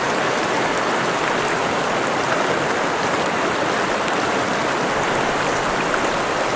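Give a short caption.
Flowing water of a stream rushing steadily, an even splashing hiss that does not change.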